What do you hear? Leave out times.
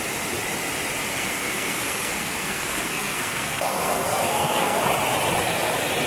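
Small waterfall pouring into a rock pool: a steady rush of falling water.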